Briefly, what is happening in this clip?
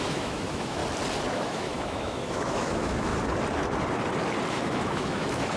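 Ocean surf washing up a sandy beach, small waves breaking and water swirling through the shallows, with wind on the microphone.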